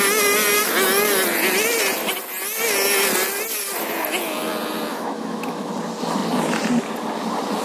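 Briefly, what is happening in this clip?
Hyper Tough 25 cc two-stroke string trimmer running and cutting grass along a curb edge.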